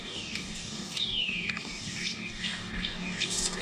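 Birds singing, faint: two long whistles falling in pitch in the first two seconds, then a quick string of short rising chirps.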